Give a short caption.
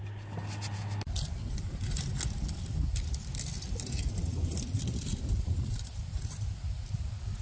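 Aluminium-carbon arrows being pulled from a foam archery target and rattling together in the hand, short clicks and clatters over a steady low hum.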